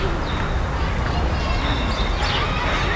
Kleine Hamburger Str., Berlin, Allemagne - Children
Children playing at a soccer field, Zoom H6, MS microphone
28 February 2019, ~15:00